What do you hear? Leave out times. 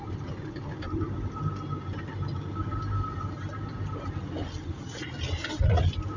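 A 4x4 driving slowly along a flooded, muddy road, heard from inside the cabin: a steady low engine and road rumble with water sloshing and splashing under the tyres.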